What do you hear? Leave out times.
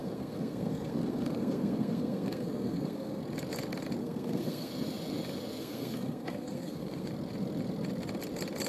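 Bicycle being ridden along a city street: a steady rumble of tyres and moving air, with scattered rattles and clicks from the bike.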